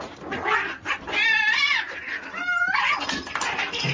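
House cats fighting: hissing and scuffling, with two wavering yowls about one and about two seconds in.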